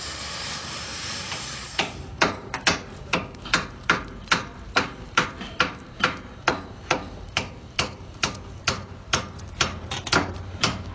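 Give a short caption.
Gas cutting torch hissing steadily as it cuts into the weld on an excavator boom pin's end.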